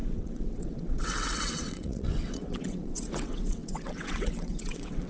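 Irregular light clicks and knocks of fishing gear against a kayak as a just-landed kahawai is handled for release, with a short hiss about a second in.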